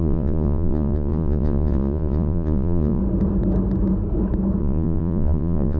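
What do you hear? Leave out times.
Loud, steady wind rush over the microphone of a camera mounted on a road bike riding at speed, with a constant low hum underneath.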